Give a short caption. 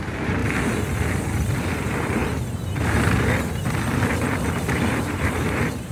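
Mountain bike riding along a dirt flow trail: tyres rolling and the bike rattling over the surface, a steady rushing noise that swells and eases with the terrain and drops out briefly a few times.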